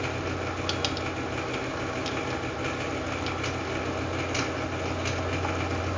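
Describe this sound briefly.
A steady low hum with a few light clicks of small metal parts being handled as a capstan sleeve adapter is fitted on a reel-to-reel tape deck's drive.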